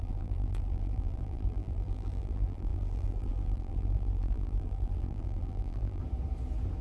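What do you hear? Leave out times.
Towboat's diesel engines running steadily under way, pushing a tow of barges: a constant deep drone with a steady hum over it.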